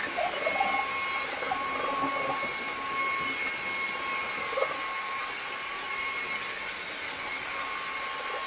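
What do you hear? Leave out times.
Deerma VX95W wet-dry upright vacuum running in its automatic water-suction mode, a steady motor hum with a high whine, as it sucks up spilled water from a tile floor.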